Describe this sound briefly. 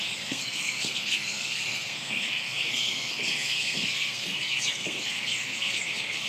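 A large flock of American robins calling together in a tree: a dense, unbroken chatter of many overlapping chirps.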